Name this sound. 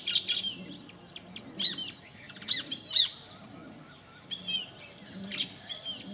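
birds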